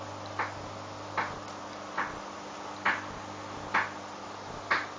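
Clown loaches clicking while feeding: seven short, sharp clicks a little under a second apart, the later ones slightly louder.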